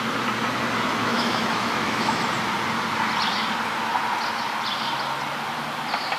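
Steady outdoor background noise, a rushing hiss with a faint low hum under it, with a few short high bird chirps every second or so.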